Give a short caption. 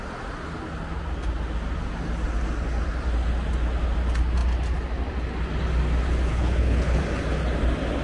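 Street traffic noise with a passing motor vehicle.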